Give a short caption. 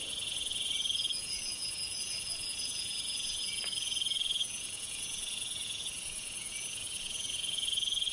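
Crickets calling at night.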